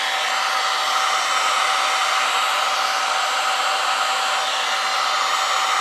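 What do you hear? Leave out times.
Electric heat gun blowing steadily, a rush of air with a steady fan whine, as it is played over wet epoxy resin to spread the white into waves.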